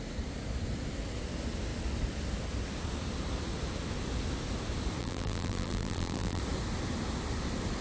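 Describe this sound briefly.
Waterfall rushing steadily: a dense, even noise, strongest in the low end.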